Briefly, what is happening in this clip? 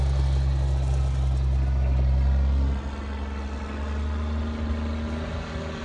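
GMC tandem-axle dump truck's diesel engine pulling away and fading into the distance.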